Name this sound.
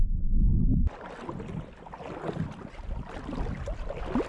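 creek water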